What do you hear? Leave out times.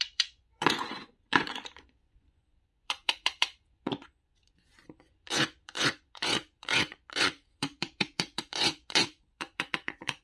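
A wooden toy knife and wooden toy vegetables knocking and clicking on a wooden cutting board as the pieces are cut apart and handled. The sound comes as quick clusters of sharp clicks and taps, with a few short scraping stretches and brief pauses between.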